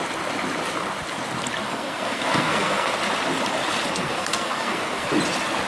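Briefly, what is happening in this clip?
Water sloshing and splashing around the legs of African elephants wading across a river, heard as a steady rushing.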